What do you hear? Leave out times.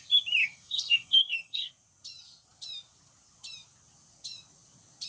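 Common iora singing busily: bursts of quick, short, falling whistled chirps and chattering runs of notes, broken by brief pauses.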